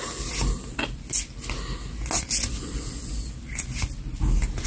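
Pokémon trading cards being flicked through by hand, each card slid from the front of the stack to the back, giving a few short card snaps and rustles.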